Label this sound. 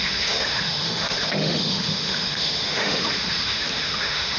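rowboat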